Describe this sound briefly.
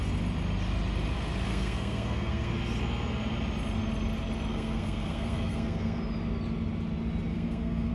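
Cabin noise of a MAN NG313 articulated city bus running, its MAN D2866 diesel and Voith D864.3E four-speed automatic heard from inside the passenger saloon.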